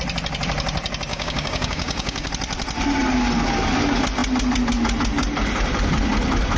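Tractor diesel engine running with a fast, even beat. A little past halfway it grows louder and rougher, with a low hum.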